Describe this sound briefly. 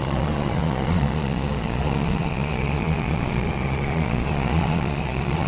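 An E231-series and E233-series electric commuter train passes through the station at speed without stopping.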